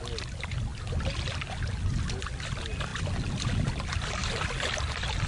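Wind rumbling on the microphone, with small waves lapping and trickling against a rocky lakeshore.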